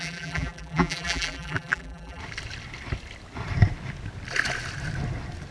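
Water splashing in irregular bursts as a hooked flounder thrashes at the surface close to the angler, the loudest splash about three and a half seconds in, over a steady rumble of wind on the microphone.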